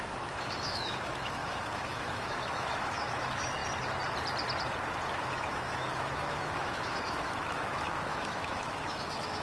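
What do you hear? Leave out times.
Steady rushing background noise with faint high-pitched chirps from small birds scattered through it.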